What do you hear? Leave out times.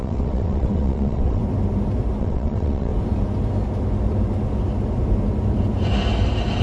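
Steady low road rumble of a moving vehicle.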